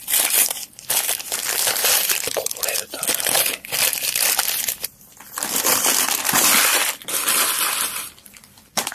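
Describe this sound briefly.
Paper and plastic wrapping of a KFC twister wrap crinkled and torn open by hand, close to the microphone. A loud crackling comes in long runs with short pauses.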